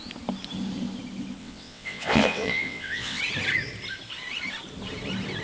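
Squeaky bird chirps and short whistles over a low steady hum, with a brief noisy rush about two seconds in.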